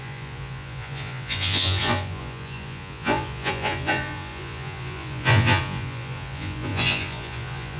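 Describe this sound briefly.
Metal ladle scraping and clinking against a metal pot while stirring brinjal (eggplant) slices as they fry, a light sizzle underneath. The clinks come irregularly, each with a short ringing note from the pot.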